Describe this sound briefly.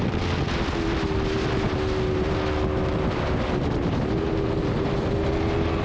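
Motorcycle engine running at cruising speed, with wind rushing over the microphone.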